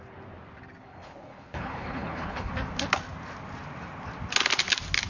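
Tree branches and leaves rustling as the tree is pulled on, then a burst of sharp cracking and snapping near the end as dead branches break.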